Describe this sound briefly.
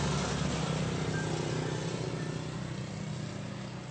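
Motor vehicle passing on the road, its engine hum fading as it moves away.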